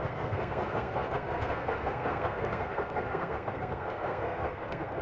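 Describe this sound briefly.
Steam-hauled train running past, its carriage wheels clattering over the rail joints, the sound gradually fading as it draws away.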